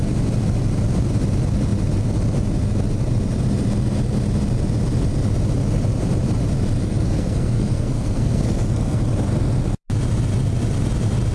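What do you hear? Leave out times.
Steady drone of a light aircraft's engine and propeller in flight, heard from inside the cabin.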